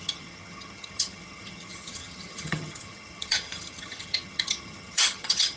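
Sharp plastic clicks and clacks from a black plastic-and-metal camera belt-clip mount being handled and worked, with a dull knock a little before halfway. The loudest clicks come in a quick cluster of three near the end.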